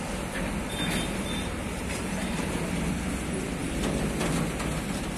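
Truck towing an empty flatbed container trailer passing close by: steady engine and tyre noise with the bare steel trailer frame rattling, and a few scattered metallic clanks.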